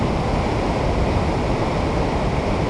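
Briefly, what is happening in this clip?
Fast-flowing whitewater river rushing over rocks: a steady, even rush of water.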